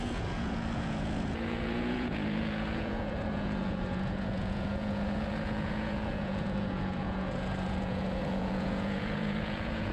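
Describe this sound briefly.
Ducati DesertX's 937cc L-twin engine running under way on the road, its note rising and falling with the throttle, over a steady rush of wind and tyre noise.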